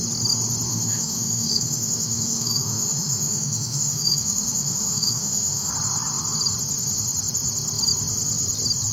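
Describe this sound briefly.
Steady high-pitched insect chorus.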